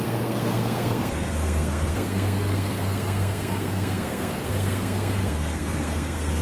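Match-making machine running: a steady, loud mechanical rushing noise with a low hum. The hum shifts in tone a little over a second in and again about five and a half seconds in.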